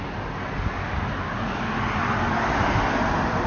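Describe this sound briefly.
A car passing on the road.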